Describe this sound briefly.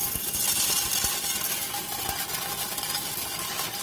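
Axial SMT10 Grave Digger RC monster truck dragging a 14-pound pull sled across gravel, with loud, steady grinding and crunching from its tires and the sled's skid.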